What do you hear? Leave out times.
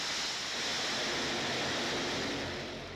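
Two nitromethane-burning Top Fuel dragsters launching and running down the strip.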